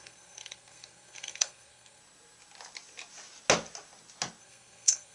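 A few light clicks and taps from hands handling the pressed fabric block at a pressing board, over a quiet room, with the loudest, a dull thump, about three and a half seconds in.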